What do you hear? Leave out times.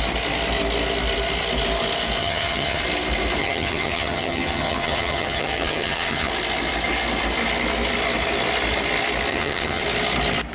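Electric motor and gear drive of a 1936 O scale model steam locomotive built from a cast kit, running along the track with a steady whirring grind of gears.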